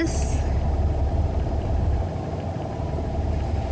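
Steady low hum of a car idling, heard from inside the cabin; the deepest part of the hum drops away a little past halfway.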